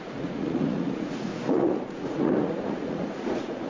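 Thunder rolls in over the steady hiss of rain, building about a third of a second in and rumbling in three surges, the loudest near the middle.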